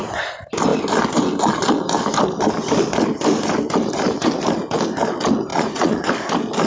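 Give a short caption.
Hand milking of a cow: rhythmic squirts of milk from alternating teats hissing into a metal pail that already holds frothy milk.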